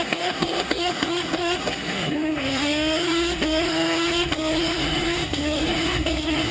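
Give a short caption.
Car doing a burnout, its rear tyres squealing.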